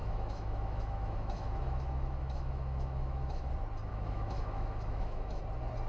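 Steady road and engine drone of a car driving at highway speed, heard from inside the cabin, with a low hum that shifts in pitch a few times and faint ticks about twice a second.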